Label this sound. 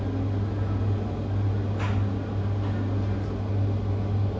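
hum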